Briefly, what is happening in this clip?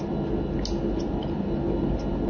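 Metal cutlery clinking and scraping against a plate in scattered sharp clicks.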